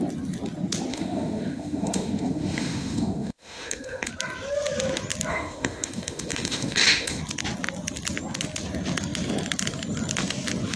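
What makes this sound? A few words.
wood fire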